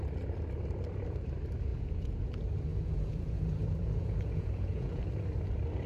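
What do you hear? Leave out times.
Ferry engine running with a steady low drone, growing gradually louder.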